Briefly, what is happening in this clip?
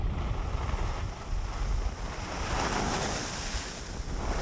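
Wind buffeting the camera microphone while skiing downhill.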